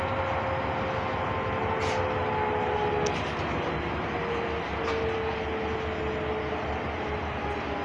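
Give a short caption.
Stadler low-floor tram running, heard from inside the passenger saloon.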